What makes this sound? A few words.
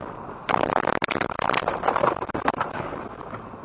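car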